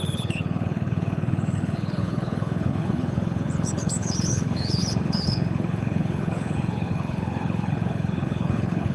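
Engine of a moving vehicle running steadily as it drives along, with a few high bird chirps around the middle.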